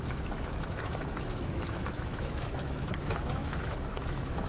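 Egg omelette frying in oil on a flat griddle: a steady sizzle with many small crackling pops.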